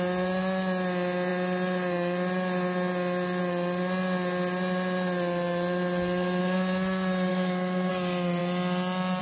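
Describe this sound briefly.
Holzfforma G660 chainsaw, a Stihl MS 660 clone with a two-stroke engine, running flat out under load as it rips lengthwise through Eastern red cedar in a chainsaw mill.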